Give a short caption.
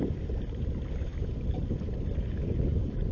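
Steady low wind rumble on the microphone of a camera mounted aboard a small fishing boat.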